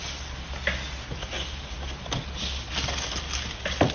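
Packaging being handled: light rustles and small knocks of cardboard, foam insert and a plastic bag as an item is lifted out of a box, with one sharper knock about three and a half seconds in, over a low steady hum.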